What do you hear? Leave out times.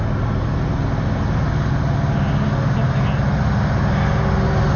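Diesel freight locomotives approaching and passing close by: a steady low engine drone that grows gradually louder as the lead CN unit draws alongside.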